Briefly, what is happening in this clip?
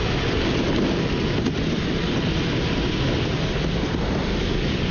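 Max 4 Pro hub-motor electric skateboard rolling at speed over asphalt.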